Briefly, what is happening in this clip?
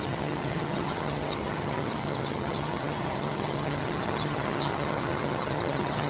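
Distant fighter jets taxiing at low power: a steady jet engine rumble and hiss with a faint wavering whine.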